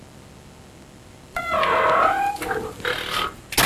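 A door creaks as it swings, then shuts with a loud thunk just before the end.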